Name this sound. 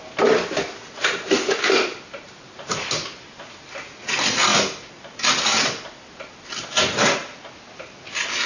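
mortar patching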